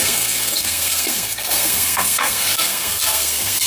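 Boiling oyster-sauce and sweet-soy mixture sizzling in a wok as fried tempeh pieces are tipped in and stirred with a metal spatula. The spatula scrapes and clicks against the wok several times.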